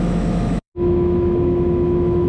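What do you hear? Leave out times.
Mobile grain-rolling lorry running steadily as it rolls barley, a continuous machine hum with one strong steady tone.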